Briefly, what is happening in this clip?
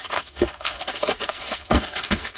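Cardboard packaging being handled and pulled out of a box, with a plastic-wrapped part lifted out: irregular scrapes, light taps and rustling.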